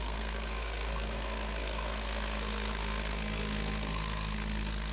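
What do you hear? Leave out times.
Case 830 tractor engine running steadily while pulling a manure spreader that is throwing haylage.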